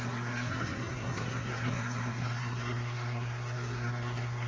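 Saltwater aquarium pumps running with a steady electrical hum over a constant wash of moving, bubbling water.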